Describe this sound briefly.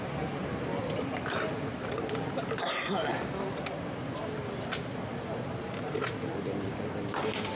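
Tennis ball struck by rackets and bouncing on a hard court during a doubles rally: sharp pocks at irregular intervals, over a steady background of voices.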